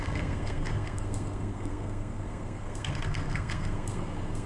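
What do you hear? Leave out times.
Computer keyboard keys pressed at an irregular pace, single clicks and short clusters, over a faint steady electrical hum.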